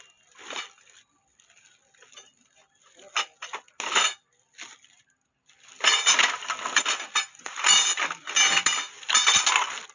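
Clear plastic packaging crinkling and rustling as a baby swing's parts are pulled out of their bags, with hard frame pieces clinking against each other. It comes in short bursts and is loudest and busiest in the second half.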